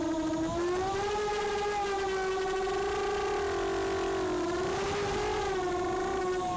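Brushless motors and propellers of a Vortex 285 FPV racing quadcopter whining loudly, heard from on board, the pitch gliding gently up and down with the throttle.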